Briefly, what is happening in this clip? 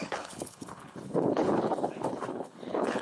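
Indistinct voices of people talking, broken by several sharp knocks.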